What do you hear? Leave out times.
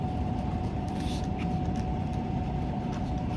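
Pen writing on a paper workbook page: faint, irregular scratches of the strokes over a steady room hum.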